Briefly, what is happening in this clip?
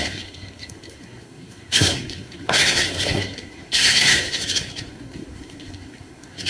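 Steel ball rolling and rattling across the glass plate of a servo-driven ball-and-plate balancing platform, in about a dozen separate bursts as the ball is pushed and the plate tilts to catch it. A steady low hum runs underneath.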